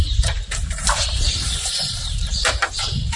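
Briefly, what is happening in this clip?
Wind buffeting the microphone in uneven gusts, with birds chirping in the background and scattered light clicks and knocks from hose fittings being handled.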